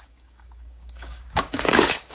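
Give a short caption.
Hands pressing and squishing blue slime.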